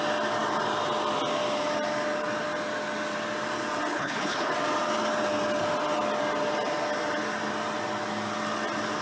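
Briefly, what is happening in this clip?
Hoover Elite 350 upright vacuum cleaner, with a 5 amp motor, a seven-blade replacement fan and a red-bristle dual-row brush roll, running on carpet with a steady whine.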